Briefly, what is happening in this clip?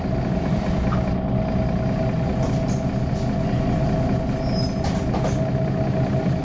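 Mercedes-Benz Citaro O530 bus's OM906hLA six-cylinder diesel heard from inside the bus.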